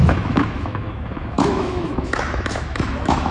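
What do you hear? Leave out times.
Tennis balls being hit by rackets and bouncing on an indoor hard court, a string of sharp pops and thuds spaced irregularly, ringing in a large hall.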